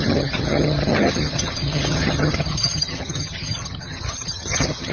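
A dog running and playing in snow: uneven scuffing and crunching footfalls through the snow, with irregular knocks.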